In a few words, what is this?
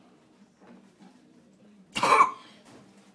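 cough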